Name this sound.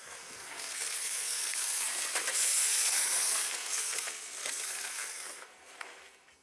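RC car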